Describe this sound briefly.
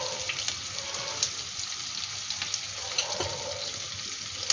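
Diced onions sizzling in hot oil with tempered cumin seeds, the tadka for a dal.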